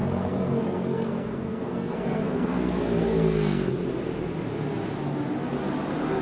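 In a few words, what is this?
motorcycle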